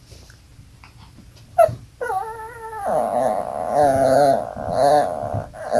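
Chihuahua whining and grumbling up at a person, its pitch wavering up and down for about four seconds after a short sound about two seconds in; a small dog begging for a toy it believes is hidden.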